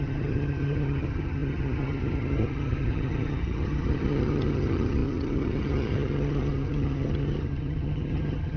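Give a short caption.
Honda CB Twister's single-cylinder engine running while riding in city traffic, its pitch rising and falling several times as the bike speeds up and slows, over a steady low rumble.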